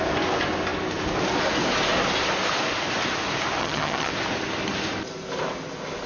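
A demolition excavator breaking up a concrete building: a loud, continuous crunching and rattling of breaking concrete and falling rubble over the machine's running engine. It drops briefly near the end, then comes back up.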